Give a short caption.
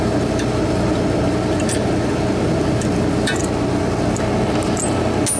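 Steady drone of a running refrigeration condensing unit, its fan and compressor holding one even pitch. Scattered light metallic clicks from a screwdriver working the relay and overload off a compressor's terminals.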